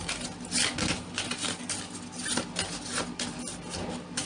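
A deck of tarot cards being shuffled by hand: a run of quick, irregular card flicks and soft slaps.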